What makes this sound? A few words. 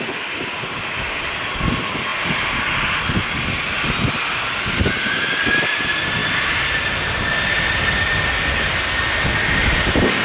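jet airliner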